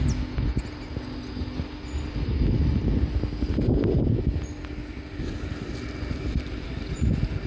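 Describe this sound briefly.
Wind buffeting the microphone outdoors, a gusty low rumble over a faint steady hum.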